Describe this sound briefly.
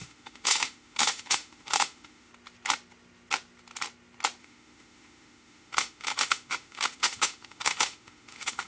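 Freshly tensioned DIY 3x3 Rubik's cube turned fast in a speed solve: rapid clicking and clacking of the plastic layers in quick runs with short pauses.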